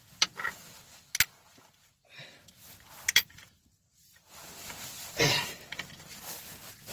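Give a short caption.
Metal tool handling: an old 3/4-inch square-drive ratchet breaker bar knocking and clicking as it is fitted onto the square drain plug of a Cat 955L crawler loader.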